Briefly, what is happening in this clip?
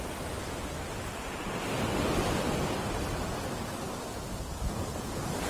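Ocean waves breaking against rocks.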